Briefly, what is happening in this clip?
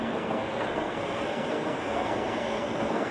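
Osaka Metro Midosuji Line subway train accelerating out of an underground station: a steady loud rush of wheels and running gear.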